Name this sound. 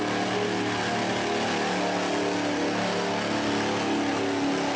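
garden tractor engine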